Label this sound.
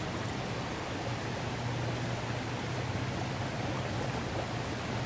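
hiss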